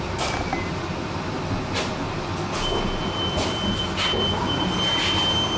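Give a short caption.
Inside a tram: a steady low rumble with several sharp clicks and knocks.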